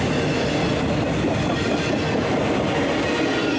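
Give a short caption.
Intermodal freight train's container well cars rolling past close by, a steady loud rumble of steel wheels on rail with clicking over the rail joints. A thin high wheel squeal comes and goes.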